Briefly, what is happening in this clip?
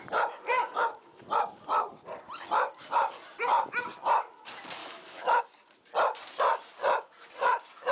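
Several caged dogs barking over and over.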